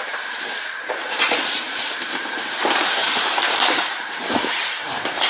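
Rustling and a few soft knocks of a person shifting his body across a vinyl-covered folding exercise mat, hands pressing and sliding on its surface, over a steady faint hiss.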